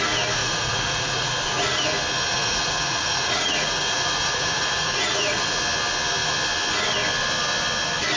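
1923 ALCO 2-6-0 steam locomotive standing at rest: a steady high whine and hiss, with a short falling whoosh repeating about every second and a half to two seconds, six times.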